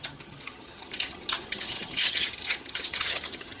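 Plastic trading-card pack wrapper crinkling and crackling in the hands as it is pulled open, in an irregular run of rustles.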